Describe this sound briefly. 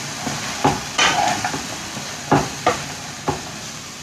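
Wooden spatula stirring chopped amaranth greens, potato and chickpeas in a kadhai: a dozen or so irregular knocks and scrapes of wood on the pan over faint sizzling.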